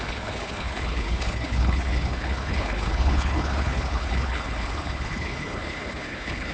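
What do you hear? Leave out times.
Volkswagen Tiguan Allspace's 1.4 TSI four-cylinder petrol engine idling with a steady low rumble.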